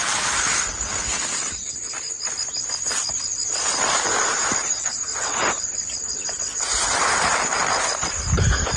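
Insects trilling steadily in a high, rapid, evenly pulsed chirr, faint throughout. Soft swells of rustling noise come and go, and there is a low thump just before the end.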